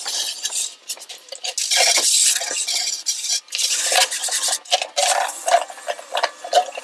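Garden hose spraying water into a plastic water-softener brine tank being rinsed out, the spray hissing in several stop-start bursts with water splashing inside the tank. Short knocks and clatter come from the plastic tank as it is tipped and handled.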